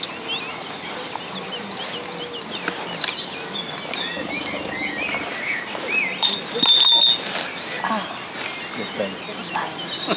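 Small birds chirping faintly throughout. About six and a half seconds in comes one short, sharp clink with a brief ring: a drinking cup falling from a hand and knocking against something hard.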